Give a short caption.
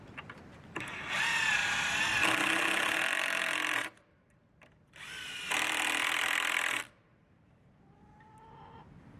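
Cordless drill driving screws into a wooden 2x4 door frame: two runs of the motor.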